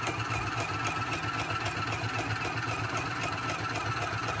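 KPCB mini portable sewing machine running on its low speed and stitching through paper. Its small motor gives a loud, steady buzz, with a rapid, even clatter of needle strokes.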